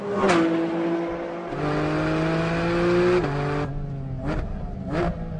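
Porsche 718 Cayman GT4 RS's naturally aspirated 4.0-litre flat-six revving hard under acceleration, its pitch climbing and then dropping with an upshift about three seconds in before climbing again.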